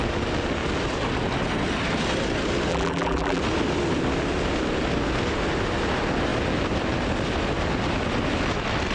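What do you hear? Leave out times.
Racing kart engine running hard at race pace, its note rising and falling a little as the driver works the throttle around the lap.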